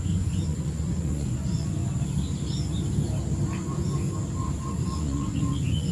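Outdoor ambience of insects and birds: a steady high insect drone, scattered short bird chirps, and a run of short, evenly spaced notes about four seconds in, all over a low rumble.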